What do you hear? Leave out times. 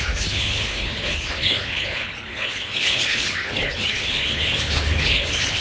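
A flock of budgerigars chattering and warbling continuously, many birds calling over one another.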